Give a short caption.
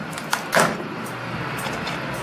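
Steel ladle stirring thick urad dal porridge in an aluminium pot, scraping and now and then knocking against the pot's sides and bottom in irregular strokes.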